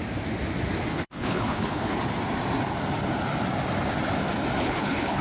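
Rushing whitewater of a small rocky mountain stream running full with rainy-season water, a loud, steady noise that cuts out for a split second about a second in.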